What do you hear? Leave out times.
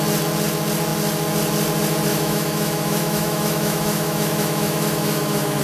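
Camera drone's electric motors and propellers whirring steadily in flight, a high buzzing whine with hiss, its pitch wavering slightly as the throttle changes.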